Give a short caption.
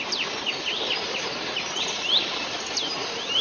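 Forest birds chirping and calling: many short, quickly sweeping high calls repeating throughout, with some longer held high notes, over a faint steady background hum.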